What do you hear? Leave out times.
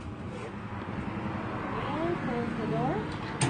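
A steel propane cylinder being loaded into a wire-mesh cage of an exchange vending machine.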